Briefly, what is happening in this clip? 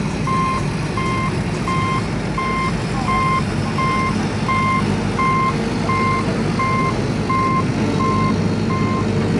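Heavy construction vehicle's reversing alarm beeping at an even pace over the steady low running of its engine.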